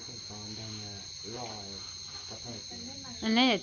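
A steady, high-pitched insect drone, with quieter voices talking over it and a louder voice near the end.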